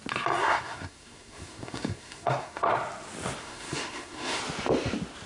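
Cut green banana pieces being placed into an aluminium sheet pan: a few separate light knocks and taps, some with a brief metallic ring.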